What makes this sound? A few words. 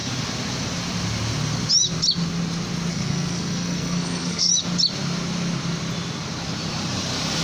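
sunbird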